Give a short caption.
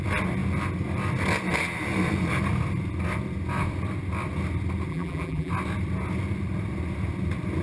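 Honda TRX450R race quads' single-cylinder four-stroke engines running at the starting gate, the rider's own engine closest, with other quads running on either side.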